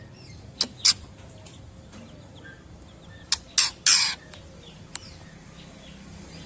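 Young white-rumped shama giving short harsh calls: two about half a second in, then three more around three and a half seconds in, the last one longest. Faint high chirps sound in the background.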